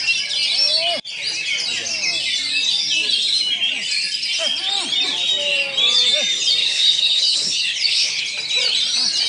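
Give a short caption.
Several caged oriental magpie-robins (kacer) singing at once in a contest, a dense, unbroken chorus of quick chirps and whistles, with people's voices murmuring underneath.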